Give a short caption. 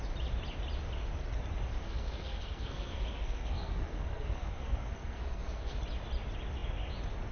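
Steady low rumble of outdoor noise with faint rustles and steps from a herd of red deer hinds moving about on the forest floor.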